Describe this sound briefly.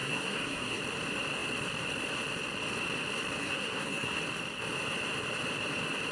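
Boucher petrol blow torch burning steadily: an even rushing hiss of the pressurised flame with a steady high whistle over it.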